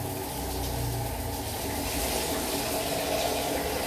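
Kitchen tap running steadily onto pineapple chunks in a bowl as they are rinsed, with two brief knocks near the end.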